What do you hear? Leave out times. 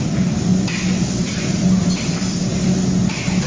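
Kitchen cooking noise: a loud steady roar with a low hum and hiss.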